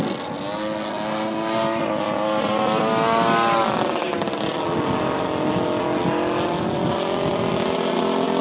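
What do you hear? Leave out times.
35cc NGH single-cylinder two-stroke gasoline engine of a radio-controlled Sbach 342 aerobatic plane in flight, its pitch rising and falling repeatedly as the plane manoeuvres and passes overhead.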